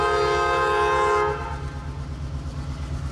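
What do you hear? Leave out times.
Norfolk Southern diesel road locomotive sounding its multi-note air horn as it approaches, in a series of long blasts broken by a couple of short ones, the last blasts loudest as it draws near. The diesel engine rumbles low underneath throughout.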